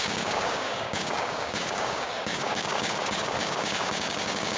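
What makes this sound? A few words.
machine gun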